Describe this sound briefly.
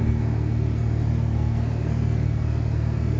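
Steady drone of a light plane's piston engine and propeller, heard inside the cabin in level flight.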